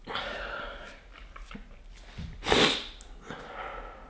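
A man crying, sniffling and breathing through his nose, with one loud sharp sniff a little past halfway.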